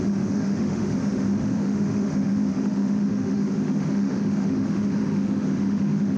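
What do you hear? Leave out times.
Steady cockpit noise of an A-10 Thunderbolt II in flight: a constant low drone from its twin General Electric TF34 turbofan engines under a wide rushing noise, holding level without change.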